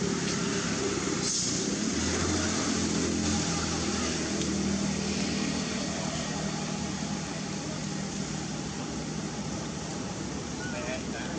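A steady low motor hum, like a vehicle engine running, strongest from about one and a half to six and a half seconds in, over outdoor background noise with voices.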